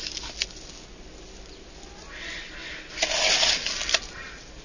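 A handful of dry sand sprinkled by hand onto a seed bed, a soft pattering hiss about three seconds in, followed by a single light click.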